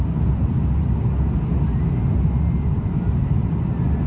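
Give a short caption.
Cabin noise of an Airbus A330-300 at takeoff power: a steady, loud low roar of the engines and airflow, heard from a seat over the wing as the jet lifts off and climbs.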